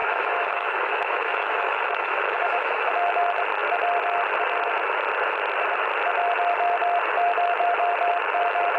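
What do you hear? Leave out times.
Morse code (CW) received on the 40 m band through a Yaesu FT-80C shortwave transceiver's speaker: a single tone of about 700 Hz keyed in dots and dashes over steady band hiss.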